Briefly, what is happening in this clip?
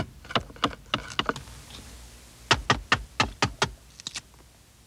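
Mallet striking a Japanese carving chisel (tataki-nomi) to drive it into wood.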